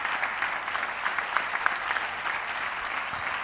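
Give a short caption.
Audience applauding, many hands clapping together.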